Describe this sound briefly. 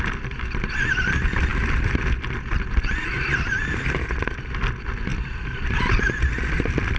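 Radio-controlled racing car filmed from on board: its motor whine rises in pitch again and again as it accelerates out of each turn, over a steady rushing noise of driving.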